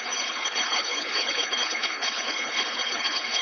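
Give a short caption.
Metal lathe running a Globe milling attachment that spins a 14-inch aluminium faceplate: a steady machinery hiss with several thin, high whining tones held throughout.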